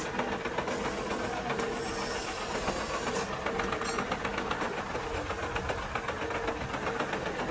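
Metal lathe running with its chuck spinning: a steady machine hum with a constant tone and fast fine ticking over a hiss.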